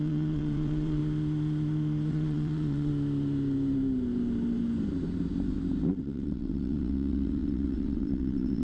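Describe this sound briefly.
Honda CBR600RR inline-four engine running at high, steady revs on the move.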